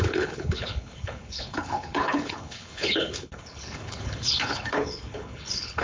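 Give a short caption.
Scattered metal clinks and knocks as a samovar is set up by hand.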